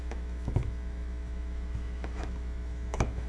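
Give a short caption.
Steady low electrical mains hum, with scattered light clicks and taps as a small metal DC gear motor and a PVC fitting are handled and fitted together by hand.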